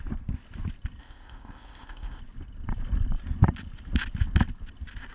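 Mountain bike rolling down a rocky trail: a steady rumble of tyres on dirt and stone with the bike rattling, and a run of sharp knocks in the second half as it drops over rocks.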